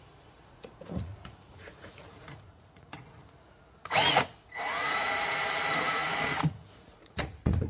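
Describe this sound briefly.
Cordless drill driving stainless steel mounting screws into a boat's switch panel.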